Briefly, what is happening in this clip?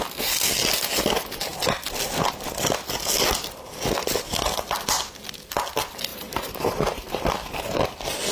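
Close-up crunching of soft, snow-like freezer frost being bitten and chewed, a rapid run of crisp crunches.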